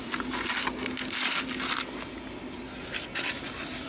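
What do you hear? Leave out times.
Dry coconut fibre (coir) crackling and rustling in irregular snaps as fingers push onion pieces into it in a plastic tub. A faint steady hum runs underneath.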